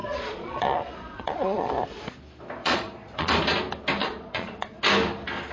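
Metal window frame rattling and banging as it is yanked and forced, in a run of sharp clattering knocks through the second half, after a brief voice.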